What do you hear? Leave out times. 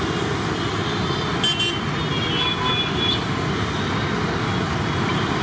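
Steady road traffic noise.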